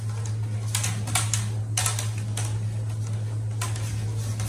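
Two plastic hula hoops spinning around a child's waist, with irregular clicks and clatters in small clusters, over a steady low hum.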